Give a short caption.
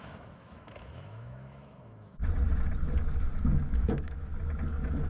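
Pontiac Grand Prix GTP coming up a gravel road and passing by, its sound swelling and fading.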